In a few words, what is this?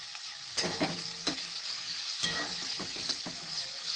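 frying onions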